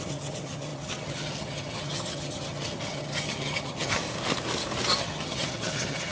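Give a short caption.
Folded paper towel rubbing and scrubbing on the metal lid of an Intel Xeon X5690 processor, wiping off old thermal paste: soft scratchy strokes with a few light taps, over a faint steady hum.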